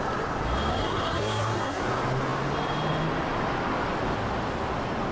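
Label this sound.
traffic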